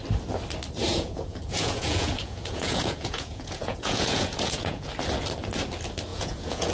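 Plastic bag crinkling and rustling as it is handled, on and off, with scattered small clicks; the loudest crinkle comes about three and a half seconds in.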